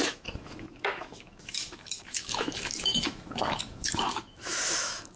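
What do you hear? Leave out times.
Close-miked chewing with frequent crisp crunches: a breaded, deep-fried pork cutlet being eaten with curry rice, the crust crackling with each bite.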